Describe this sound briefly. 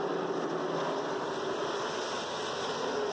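A pack of NASCAR Cup stock cars running at full throttle past the grandstand, their V8 engines blending into one continuous drone.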